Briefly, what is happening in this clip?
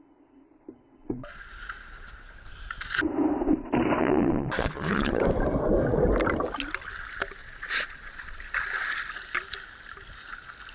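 Pool water sloshing, splashing and gurgling around a camera at the waterline that dips under the surface.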